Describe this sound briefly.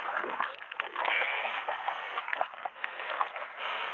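Water splashing and sloshing as a hooked itou (Sakhalin taimen) thrashes at the surface in the shallows beside the landing net.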